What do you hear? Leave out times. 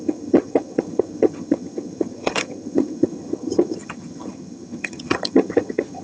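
Sticks of school chalk being bitten and chewed.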